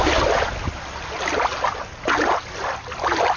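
A plastic toy fish splashing into shallow river water, followed by water noise and several brief watery surges about a second apart.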